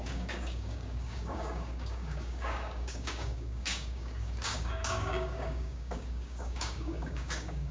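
Room tone in a quiet room: a steady low hum with scattered small clicks and knocks, and faint murmuring voices.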